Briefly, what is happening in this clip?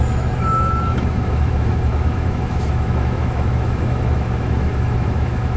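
Low, steady rumble of idling traffic, including a semi truck alongside, heard from inside a stopped car's cabin.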